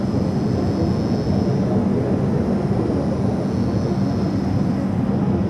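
Pen-style rotary tattoo machine running with a steady hum.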